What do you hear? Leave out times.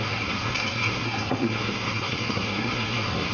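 A steady droning hum throughout.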